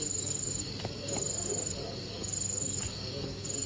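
A cricket chirping faintly: short high-pitched pulsed trills of about half a second, repeating roughly once a second.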